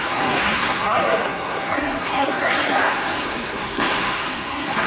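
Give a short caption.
Ice rink game sound: spectators and players talking and calling out, with sharp knocks of hockey sticks, puck and boards scattered through it.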